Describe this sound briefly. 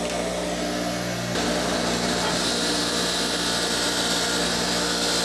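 Bench grinder running steadily while a steel ball peen hammer head is pressed against its wire wheel to strip off rust, a rough brushing noise over the motor hum in two long spells.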